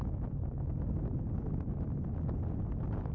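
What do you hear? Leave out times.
Car engine idling.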